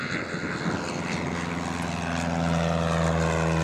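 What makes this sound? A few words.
light aircraft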